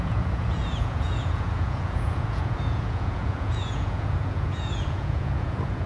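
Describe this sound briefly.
Low rumble of the approaching train's diesel locomotives, still out of sight, growing slowly louder.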